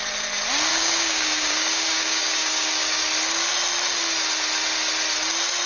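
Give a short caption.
Hand drill turning a taper reamer in the cross-pin hole of an AR-15 gas block and barrel, reaming the hole for a taper pin.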